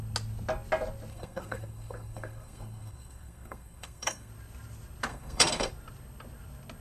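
Scattered clicks and knocks of a screwdriver against the hard plastic of a 2018 Honda Fit's lower grille as its screws are taken out, with one louder, brief scrape of plastic about five and a half seconds in.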